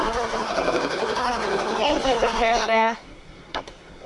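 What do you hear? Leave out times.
Brother Innov-is embroidery machine stitching.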